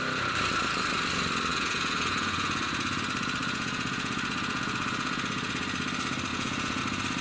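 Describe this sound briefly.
Small engine of a homemade CAD Digger 728 mini backhoe running steadily.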